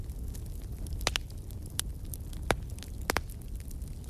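Wood crackling and popping in a Fire Maple Maverick wood stove: sharp, irregular pops, some close together, over a low steady rumble.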